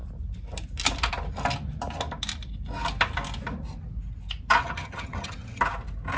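Metal engine parts and hand tools clinking and rattling, an irregular run of short metallic clicks as parts are handled during an engine teardown.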